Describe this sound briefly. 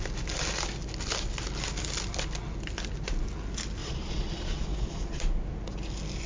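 Masking tape and clear plastic wrap being peeled off a painted plastic model aircraft by hand: a steady run of irregular crinkles and tearing crackles.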